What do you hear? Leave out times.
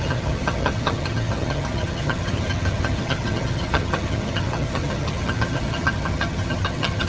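Water-driven stone grain mill grinding maize: the millstone turns with a steady low rumble, and the wooden feeder stick from the hopper taps against the turning stone in rapid, irregular clicks.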